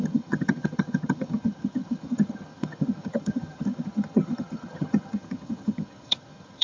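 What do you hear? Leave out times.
Typing on a computer keyboard.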